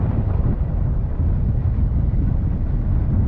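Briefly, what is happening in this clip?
Wind buffeting a skier's camera microphone during a downhill run, a steady low rumble, with the skis sliding over groomed snow beneath it.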